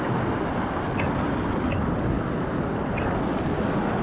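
Strong surf breaking on a rocky reef shore and washing across the rocks, a steady rushing with low rumble.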